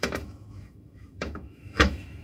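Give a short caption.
Homemade steel radius-cutting tool holder clacking and knocking against a metal chequer-plate bench top as it is handled: a string of separate sharp knocks.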